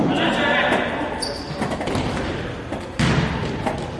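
Indoor football match in an echoing sports hall: players calling out, with thuds of the ball being kicked or bouncing. There are two sudden loud moments, one at the start and one about three seconds in.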